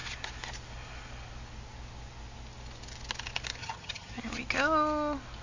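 Large scissors snipping through paper and card in two short runs of cuts, one near the start and one a little past the middle. A brief hummed voice sound comes near the end.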